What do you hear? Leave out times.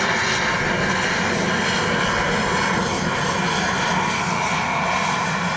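Twin Pratt & Whitney PT6A turboprops of a Beechcraft King Air 350 running at taxi power as the aircraft rolls past: a steady whine with many held tones over propeller noise.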